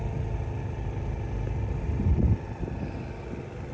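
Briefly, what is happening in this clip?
Vehicle engines running at low speed as a trailered boat is pulled past.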